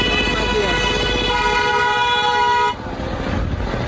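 Vehicle horns honking in stalled traffic. One steady horn sounds for about three seconds, a second, higher horn tone joins about one and a half seconds in, and both cut off together. A low engine rumble runs under the first half.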